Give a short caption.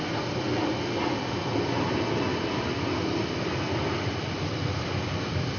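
Oxy-fuel cutting torch flame hissing steadily as it burns through the head of a seized excavator track shoe bolt that could not be undone with a wrench.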